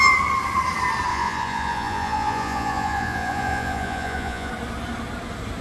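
Federal Q mechanical siren on a fire engine winding down, its wail falling slowly and steadily in pitch and fading as the rotor coasts.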